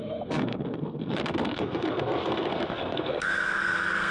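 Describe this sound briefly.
Rumble and wind in a glider cockpit on a dirt runway.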